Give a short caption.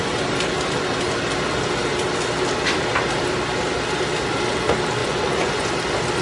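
Butter sizzling as it melts in a nonstick frying pan on high heat, a steady hiss.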